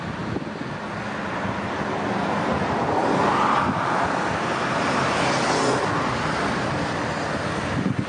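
Highway traffic: a steady rush of car tyres and engines, swelling to its loudest in the middle as vehicles pass, then easing. Gusts of wind buffet the microphone near the end.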